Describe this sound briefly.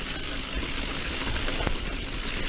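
Mountain bike running fast over dirt singletrack: tyres on the packed dirt and the bike's chain and frame rattling over bumps, with wind noise on the camera microphone.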